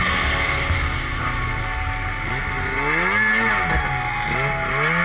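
2012 Arctic Cat M800's two-stroke twin engine running as the snowmobile ploughs through deep powder, revved up and back down about halfway through and revved up again near the end.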